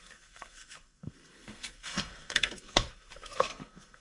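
Metal clicks and clanks from a red lever-operated floor wine corker being handled and its lever worked, with several sharp knocks in the second half.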